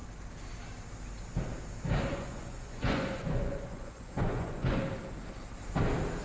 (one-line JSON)
{"title": "Jinsnan, New Taipei City - Factory machinery sounds", "date": "2012-07-11 10:00:00", "latitude": "25.21", "longitude": "121.60", "altitude": "89", "timezone": "Asia/Taipei"}